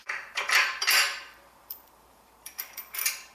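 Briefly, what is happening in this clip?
Steel saddle bracket and its bolts and nuts clinking and clanking against the jack mount as the bracket half is fitted and the bolts put on by hand.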